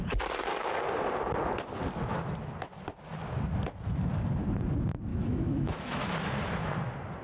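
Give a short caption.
8-inch aerial display shell fired from a mortar.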